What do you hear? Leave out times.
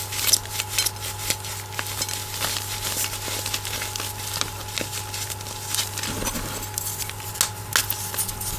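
Hands crushing and crumbling broken blocks of fresh gym chalk in a glass bowl: scattered crisp crackles and snaps as chunks break, with soft crunching and squishing of the powder. A steady low hum runs underneath.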